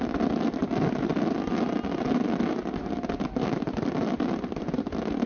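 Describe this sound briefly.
Aerial fireworks finale.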